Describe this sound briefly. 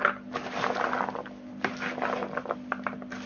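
Soaked raw chickpeas with chopped onion and parsley being stirred and turned over in a plastic basin, with a spoon and by hand: irregular rustling, scraping and small clicks of the chickpeas. A steady low hum runs underneath.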